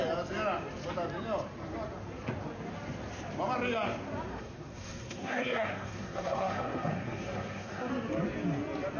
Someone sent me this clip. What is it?
Speech > Solo speech
Feriante Feria de Salto Montevideo
A vendor says "Vamo arriba" the Feria de Salto local market. A vibrant open-air market where you can find everything from fresh produce to antiques, reflecting the local culture and traditions. Recorded with a Tascam DR 03.
fair, field-recording, market, south-america, uruguay, vendor, VOCAL